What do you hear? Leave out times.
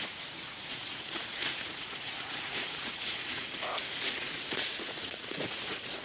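Footsteps crunching through dry leaves and pine litter, coming closer and getting louder until they pass close by.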